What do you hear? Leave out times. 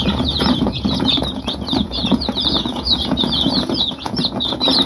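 A flock of young chicks peeping nonstop, many short high peeps overlapping, while they peck and scratch at chopped boiled egg on cardboard, with scattered tapping and scuffling.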